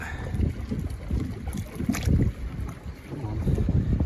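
Wind buffeting the microphone in irregular low rumbles, over water sloshing where a large fish is held in the water at the side of a boat for release; one brief sharper splash-like sound a little past halfway.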